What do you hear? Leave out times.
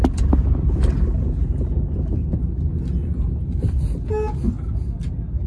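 Street traffic rumble with a vehicle horn.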